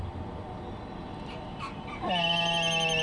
United States Minor Outlying Islands - Laysan albatross dancing ...
Sand Island ... Midway Atoll ... laysan albatross dancing ... background noise from voices ... carts ... a distant fire alarm ... Sony ECM 959 one point stereo mic to Sony Minidisk ...